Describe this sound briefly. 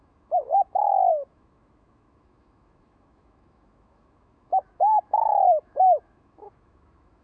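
Spotted dove cooing.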